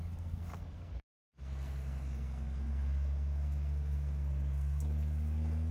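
Shaktiman truck's engine running steadily as it drives off-road under a full load of firewood, a low even drone. The sound cuts out completely for a moment about a second in, then the same drone resumes.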